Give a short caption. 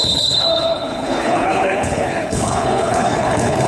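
Indoor youth basketball game in a large echoing gym: a ball bouncing on the hardwood court over steady chatter from spectators.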